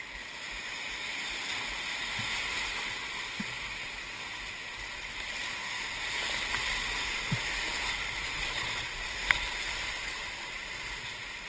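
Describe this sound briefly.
Rushing whitewater of a big rapid at high flow (3600 CFS), heard from a kayak running through it, with water splashing over the camera. Now and then a short, sharp knock.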